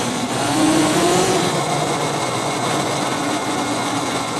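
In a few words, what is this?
electric quad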